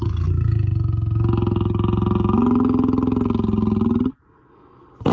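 A lion roaring: one long, drawn-out roar of about four seconds that rises a little in pitch partway through, then stops. After a brief pause a second roar starts abruptly near the end.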